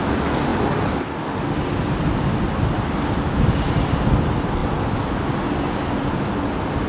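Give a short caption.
Jet airliner engines heard across the airfield: a steady roar mixed with wind on the microphone.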